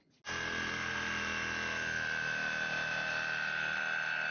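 Cordless reciprocating saw cutting through a painted wooden deck railing, starting about half a second in and running steadily with a constant high whine.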